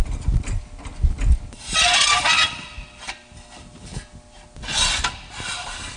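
Steel jack stands being set under a raised car on a concrete floor: a few dull knocks, then two harsh metal-on-concrete scrapes, the first about one and a half seconds in and a shorter one about four and a half seconds in.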